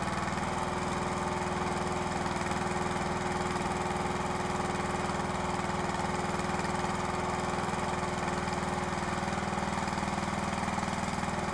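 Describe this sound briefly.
Small petrol engine of a homemade hydraulic log splitter running steadily, driving the hydraulic pump.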